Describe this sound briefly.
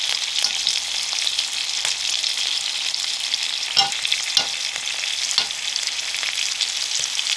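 Rib eye steak sizzling in foaming butter in a frying pan, with sharp clinks of a metal spoon against the pan as the butter is basted over the meat.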